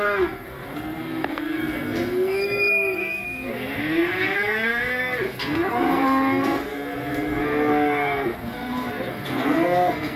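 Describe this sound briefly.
A pen full of cattle mooing and bawling, many calls overlapping one after another without a break, with an occasional sharp knock.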